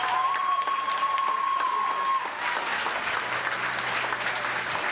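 Ringside crowd clapping and cheering during a kickboxing bout, a dense steady wash of clapping. One long high-pitched held call rises above it for about two seconds near the start.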